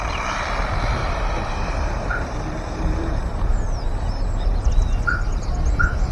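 Steady rumble and wind noise from a camera riding on an RC race car as it drives over an asphalt track, with no clear engine note, and faint high chirps partway through.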